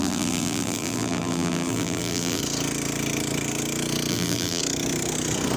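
Motocultor's small air-cooled single-cylinder petrol engine running steadily while the machine drives along the road, its pitch shifting about a second in.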